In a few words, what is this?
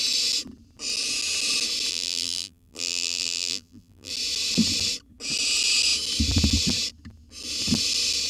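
barn owl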